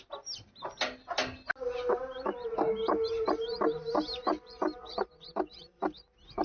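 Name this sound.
chicken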